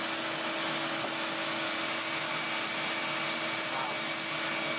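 Bee vacuum running steadily, used to suck up the bees: a constant rushing noise with a steady hum over it.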